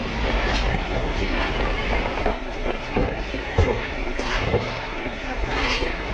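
Vekoma mine train roller coaster rolling along its steel tube track, the wheels giving a steady rumble with a few sharp clacks at irregular intervals.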